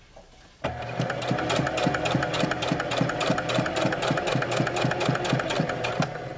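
Singer Heavy Duty electric sewing machine stitching through layered fabric: the motor runs steadily with an even ticking of the needle, about five stitches a second. It starts about a second in and stops near the end.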